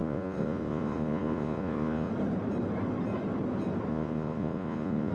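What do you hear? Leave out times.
Narrow-gauge steam train running, heard from an open wagon within the train: a steady rumble and rattle of wheels and wagons. High-pitched wheel squeal comes and goes as the train takes a curve.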